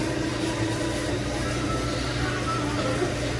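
Steady electric motor hum with a low mains buzz from the drink cooler's running machinery.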